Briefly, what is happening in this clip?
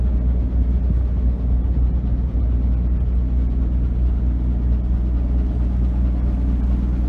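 A longline fishing boat's engine droning steadily, with a low, even hum and some wind and water noise.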